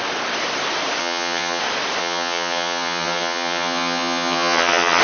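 Mountain stream rushing steadily, an even hiss of running water that grows louder about four and a half seconds in. A faint low steady hum joins about halfway through.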